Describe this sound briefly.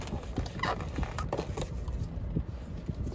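Clear plastic clamshell food container being pried open: a run of irregular clicks and crackles of the stiff plastic lid, with a few brief squeaks, over a low steady rumble.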